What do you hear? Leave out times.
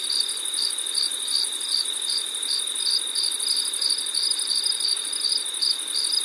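Insects chirping, starting suddenly.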